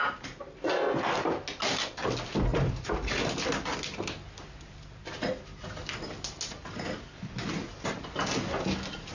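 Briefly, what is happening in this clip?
Irregular knocks, thuds and clatter of movement.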